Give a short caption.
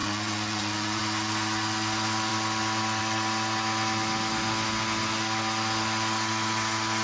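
Cotton candy machine's copper spinner head driven by its motor straight off a battery charger, with no speed controller.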